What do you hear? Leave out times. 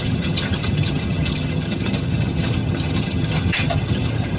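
Car tyres rolling over a road of gravel and small stones: a steady low rumble with scattered sharp clicks of stones being struck and flicked up, a few of them louder.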